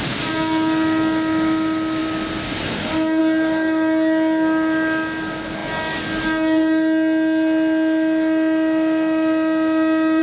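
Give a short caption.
Ceramic milling cutter on a Starrag LX 251 cutting an Inconel turbine blade, throwing sparks.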